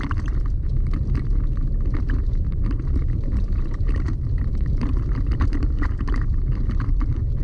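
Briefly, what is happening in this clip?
Cabin noise of a Chevrolet Colorado ZR2 pickup driving on a gravel dirt road: a steady, loud low rumble of tyres and engine, with frequent small clicks from the gravel under the tyres.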